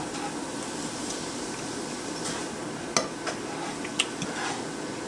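Metal eating utensil clinking and scraping on a plate, with two sharp clinks about three and four seconds in and a few lighter taps, over a steady background hiss.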